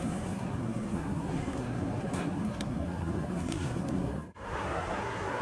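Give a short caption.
Steady wind rush on the microphone over the low, steady hum of an idling vehicle engine.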